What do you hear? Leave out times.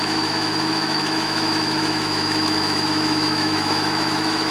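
Kubota L3408 tractor's diesel engine running steadily while it drags cage wheels and a levelling board through a flooded paddy, growing gradually louder as it comes closer.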